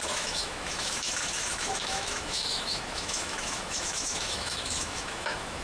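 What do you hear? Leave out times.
Spoon stirring thickening slime (vinyl glue setting with boric acid water) in a plastic cup.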